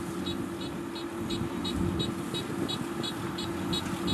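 Kubota PRO75G combine harvester's 75-horsepower engine running steadily while it harvests. A short high chirp repeats evenly about three times a second throughout.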